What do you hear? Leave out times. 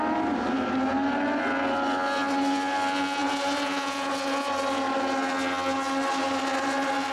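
Several Moto2 racing motorcycles with Triumph 765 cc three-cylinder engines running at high revs, their notes overlapping as they pass through the corners.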